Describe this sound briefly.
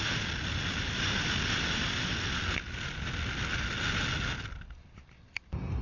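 Steady wind and tyre noise from a Chevrolet D-Max pickup driving at road speed, with wind rushing over the microphone.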